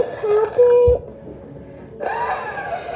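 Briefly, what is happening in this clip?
A child blowing hard through a straw into a bubble of slime: her breath hisses in two long puffs, with short pitched voice sounds between them.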